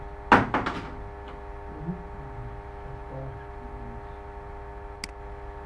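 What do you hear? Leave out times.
Steady electrical mains hum.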